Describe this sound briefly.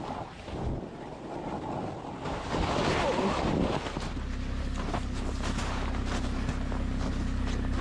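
Wind rushing on the microphone.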